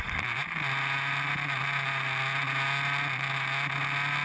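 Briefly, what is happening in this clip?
Onboard sound of a Yamaha R1's inline-four engine at racing speed, with wind rushing over the microphone.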